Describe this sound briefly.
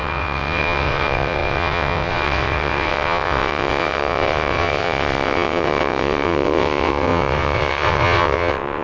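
Airbus A380's four Rolls-Royce Trent 900 turbofans running at taxi power.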